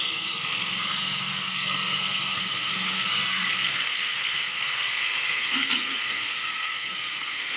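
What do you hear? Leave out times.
Angle grinder with a cutting disc running steadily under load, cutting galvanized steel pipe.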